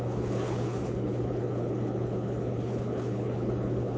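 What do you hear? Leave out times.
Steady low machine hum with a hiss, from something running continuously such as a fan or household appliance.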